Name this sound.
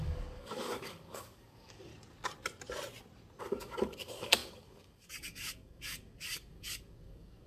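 marker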